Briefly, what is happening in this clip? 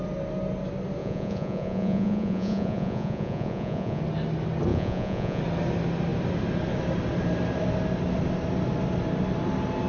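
Tokyo Metro 9000 series train heard from inside the car as it picks up speed: the traction motor whine rises steadily in pitch over the steady rumble of wheels on rail.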